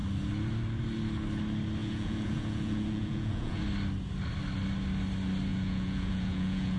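2018 Sea-Doo RXT-X 300 personal watercraft running at steady cruise: its supercharged Rotax three-cylinder engine, fitted with a Riva Racing free-flow exhaust. The engine note rises a little about half a second in, holds, and eases back down about four seconds in.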